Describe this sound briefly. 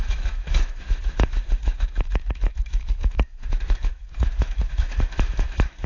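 Summer toboggan sled running fast down a steel trough: a continuous dense rattle and clatter of the sled against the metal, with a deep rumble underneath.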